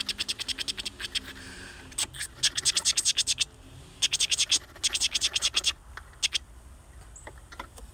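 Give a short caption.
Curved sickle blade scraping rapidly along the inside wall of a ceramic bonsai pot, cutting the root ball free from the pot for repotting.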